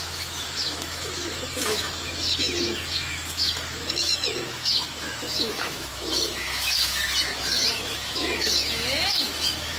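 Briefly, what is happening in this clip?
Domestic pigeons cooing with low, repeated notes among many small birds chirping throughout.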